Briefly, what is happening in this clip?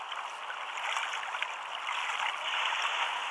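Choppy sea water splashing and lapping against the hull of a sit-on-top fishing kayak, swelling louder at irregular intervals as waves pass.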